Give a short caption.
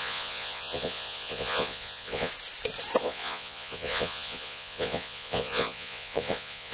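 Metal spatula stirring and scraping tomatoes and spice paste in a metal kadai.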